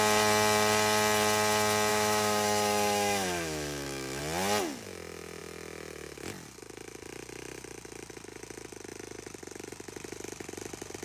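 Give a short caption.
Saito FA-65 MKII four-stroke glow engine turning a propeller, running steadily.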